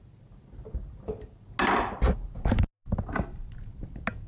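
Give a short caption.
Steel chain-stitch attachment handled at a sewing machine's rotary hook: scattered light metal clicks and taps.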